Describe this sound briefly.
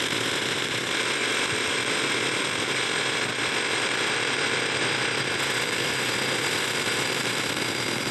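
Harsh, dense wall of distorted noise with a rattling, grinding texture, from many overlapped copies of a heavily re-exported soundtrack. It gets louder in steps a few times.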